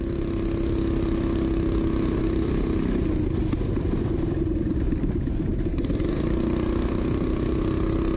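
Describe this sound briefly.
Small single-cylinder engine of a Coleman CT200U-EX mini bike running under load as it is ridden.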